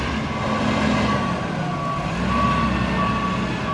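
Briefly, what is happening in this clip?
Garbage truck's diesel engine running and growing louder as it works closer, with short hisses from its air brakes. A steady high beeping tone sounds through it.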